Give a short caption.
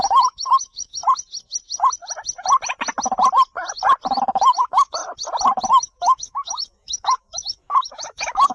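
White-breasted waterhen chicks calling to their parent: a dense, rapid run of high peeping notes over lower, throatier repeated calls, broken by brief pauses.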